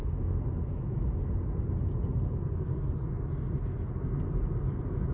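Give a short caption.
Steady road rumble heard inside the cabin of a car driving at motorway speed, with tyre noise on the asphalt and engine drone.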